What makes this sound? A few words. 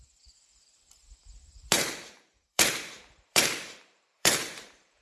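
suppressed rifle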